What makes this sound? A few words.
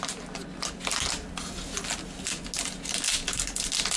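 card pack wrapper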